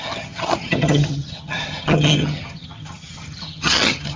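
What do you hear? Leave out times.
Irregular metal knocks and clanks, a dozen or so, from working a tractor's PTO driveshaft loose by hand.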